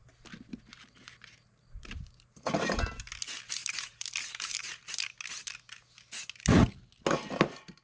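A spray paint can used in a quick run of short hisses and clicks on poster board. A sharp thump comes about six and a half seconds in, followed by the board being handled.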